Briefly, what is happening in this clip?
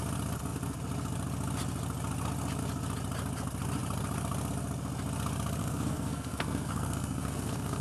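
Harley-Davidson Street Bob's V-twin engine running at low revs as the bike rides up a rough gravel track, the sound dipping briefly a few times as the throttle eases.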